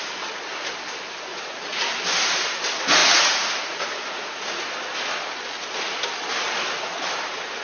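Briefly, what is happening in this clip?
Ten-head combination weigher running with raw shrimp: a steady noisy wash of machinery and shrimp sliding through the hoppers, with scattered clicks of the bucket gates.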